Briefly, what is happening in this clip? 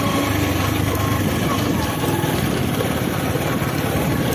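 Bajaj motorcycle engine running steadily while being ridden, buried under a loud, dense rushing noise of the ride.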